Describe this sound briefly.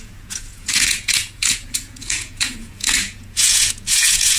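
Dry seasoning of black pepper, oregano and salt being ground and crumbled over the dish: a dozen or so irregular crunchy bursts and sharp clicks, a few of them drawn out longer.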